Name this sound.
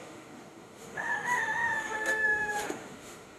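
rooster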